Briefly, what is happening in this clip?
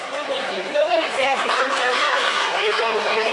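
Indistinct chatter of many diners talking at once in a large, busy restaurant dining room, with no single voice standing out.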